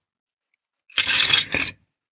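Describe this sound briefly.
Small die-cast model car parts being handled and scraped: a couple of faint knocks.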